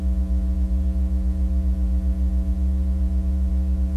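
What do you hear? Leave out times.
Steady electrical mains hum: a low, unchanging buzz with a stack of overtones, and no other sound.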